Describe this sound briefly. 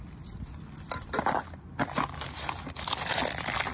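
Bubble wrap and paper packaging crinkling and rustling as it is handled.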